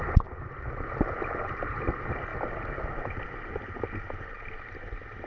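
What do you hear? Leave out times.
Underwater sound picked up through a GoPro's waterproof housing in a pond: a steady hum with low, muffled rumbling that swells and fades.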